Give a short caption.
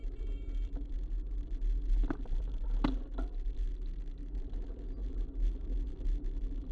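A small vehicle riding slowly through dense street traffic.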